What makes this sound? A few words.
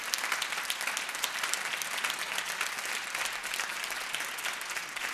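audience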